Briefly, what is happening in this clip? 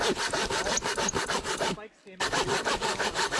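Folding pruning saw cutting through a dead log in rapid back-and-forth strokes.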